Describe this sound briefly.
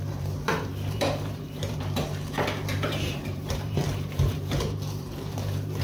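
Wire whisk scraping and clinking against a stainless steel mixing bowl as it beats a thick batter, in irregular strokes. A steady low hum runs underneath.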